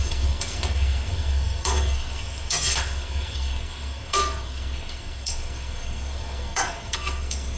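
Gujiyas frying in hot oil in a kadhai with a steady sizzle, as they are scooped out with a wire-mesh skimmer and a steel spoon. Sharp metal clinks of spoon and skimmer against the pan come about one and a half, two and a half, four and six and a half seconds in.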